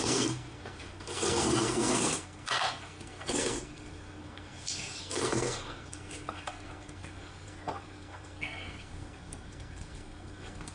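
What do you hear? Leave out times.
Chopsticks and spoons clicking against bowls and a paper noodle cup.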